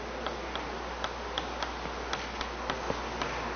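Light, irregular taps and clicks, a few a second, typical of writing on a board during a lecture, over a steady low hum and hiss.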